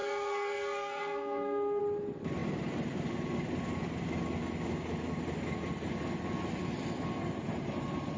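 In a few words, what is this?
train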